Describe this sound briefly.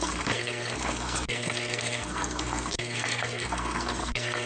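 Kitchen scissors snipping through microgreen stems, a handful of short faint snips, over a steady low hum and a faint trickle of water.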